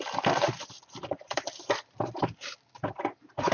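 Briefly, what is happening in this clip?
Plastic-wrapped trading-card packs crinkling and rustling as they are handled, in irregular bouts of crackling with short pauses between them.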